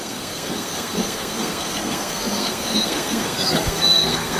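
Open-country ambience: a few short, high bird chirps, mostly in the second half, over a thin steady high insect drone and faint low rustle.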